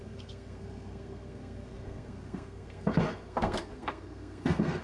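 A bedroom door being handled and opened: a few sharp clunks and rattles about three seconds in, then more near the end, over a low steady room hum.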